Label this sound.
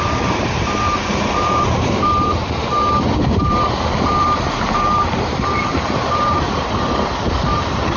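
truck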